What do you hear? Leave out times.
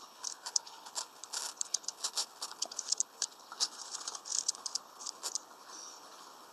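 A starling bathing in a shallow plastic tray of water: bouts of splashing and fluttering wings, with droplets pattering.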